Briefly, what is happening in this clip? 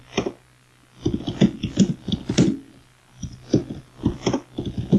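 Typing on a computer keyboard.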